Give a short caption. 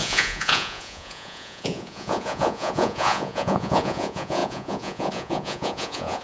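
Hands rubbing Rexine leathercloth down onto a glued panel: a few single scrapes.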